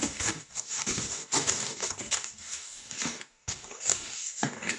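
Cardboard box flaps and packing being pulled open by hand: an irregular run of rustling and scraping cardboard noises.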